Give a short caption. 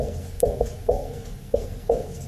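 Marker pen writing on a whiteboard.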